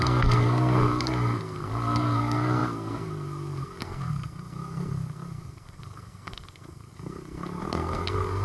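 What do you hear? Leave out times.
Off-road vehicle engines running and revving up and down, the pitch rising and falling again and again.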